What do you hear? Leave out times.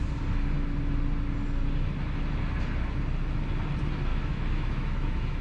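DAF truck's diesel engine running steadily at low speed as the truck creeps along a ferry's vehicle deck, a continuous low rumble.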